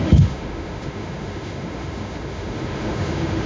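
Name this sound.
water tap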